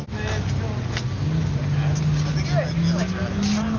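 A car engine idling steadily, rising slightly in pitch near the end, with people talking around it.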